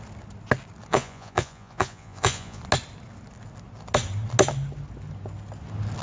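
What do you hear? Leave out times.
Small hatchet chopping into a hard, resin-soaked pine fatwood knot.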